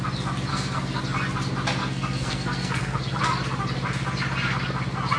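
Poultry (ducks and chickens) calling in many short, scattered calls over a steady low hum.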